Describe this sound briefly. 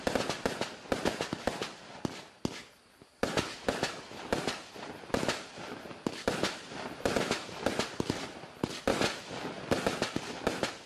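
Klasek Profi Fireworks Show 268, a 268-shot 20 mm calibre fireworks cake, firing.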